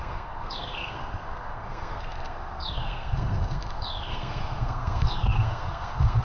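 A bird repeating a short downward-slurred call about once a second, over a low rumble with scattered thumps.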